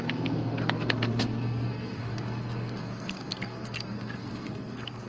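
Engine oil running in a stream from the sump drain hole of a Yamaha FJ-09 into a drain pan as the drain bolt comes out, with a few sharp metal clicks near the start. The flow sound is strongest at first and fades over the first few seconds.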